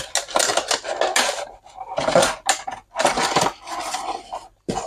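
A cardboard retail box being opened by hand, with irregular scraping, rustling and clicking of the packaging.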